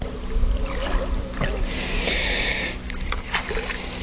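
Sounds aboard a fishing boat during casting: a steady low hum, a brief hiss about two seconds in as a lure is cast, and a sharp click a moment later.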